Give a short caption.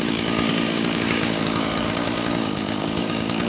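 Stihl chainsaw cutting through an old pine log at full throttle, its pitch wavering under load.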